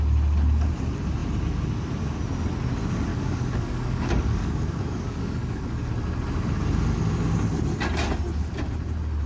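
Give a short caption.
Automated side-loader garbage truck with its diesel engine running and revving while the hydraulic arm lifts and dumps curbside carts, with about five sharp clunks of the carts and arm. Later the engine pitch rises and falls through the gears as the truck pulls away.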